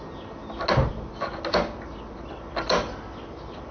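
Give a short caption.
Tapered shaft of a drill press chuck clicking and knocking against the spindle as it is twisted and pushed up into the bore to find its slot: a few sharp clicks.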